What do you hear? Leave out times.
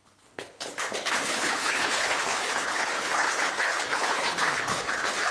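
Audience applauding after a speech.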